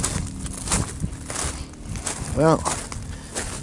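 Wind buffeting the microphone outdoors, an uneven rumbling rush with irregular small clicks and crackles, over a faint steady low hum.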